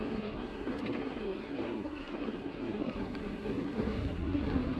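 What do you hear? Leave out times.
Nukeproof Megawatt electric mountain bike rolling down a dirt and gravel trail.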